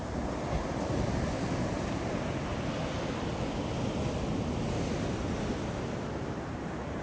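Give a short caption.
Steady rushing noise of surf on the beach mixed with wind buffeting the microphone.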